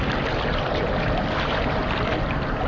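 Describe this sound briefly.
Choppy lake water splashing and slapping against a sea kayak's hull as it moves through the waves, with wind buffeting the microphone.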